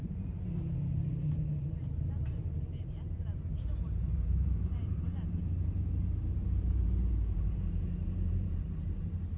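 Low, steady rumble of a motor vehicle's engine, swelling louder about halfway through and easing off near the end.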